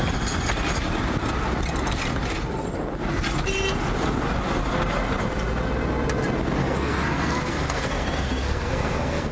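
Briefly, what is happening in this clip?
Trams and road traffic at a busy street junction: a steady rumble of wheels and engines.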